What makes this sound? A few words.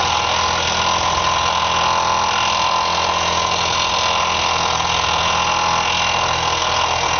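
impact wrench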